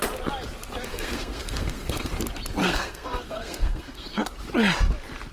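Niner Jet 9 RDO mountain bike climbing a dirt trail: tyres on loose ground with clicks and rattles from the bike, and the rider's short voiced exertion sounds, one about two and a half seconds in and a lower falling one about four and a half seconds in.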